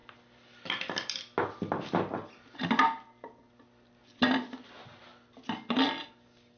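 Metal clanking and scraping in about five short bursts as the finned rear cover of a differential is worked loose from its housing.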